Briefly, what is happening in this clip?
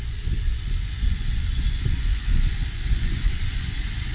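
Ford 7.3L Power Stroke V8 turbo diesel idling.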